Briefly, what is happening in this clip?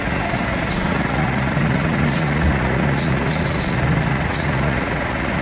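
A small bird pecking at its reflection in a van's side mirror: about nine short, sharp high taps at irregular intervals. Behind them runs a steady background of vehicle noise.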